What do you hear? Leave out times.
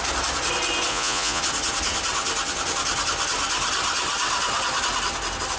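Graphite pencil hatching rapidly back and forth on drawing paper to shade dark hair.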